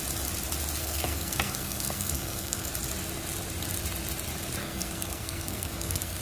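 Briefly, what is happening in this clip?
Butter sizzling under a pancake in a nonstick frying pan: a quiet, steady frying hiss with a few small pops.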